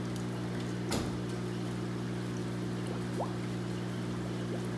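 Water from an aquarium filter return pouring and splashing steadily into a stingray tank, over a steady low hum. One sharp click about a second in.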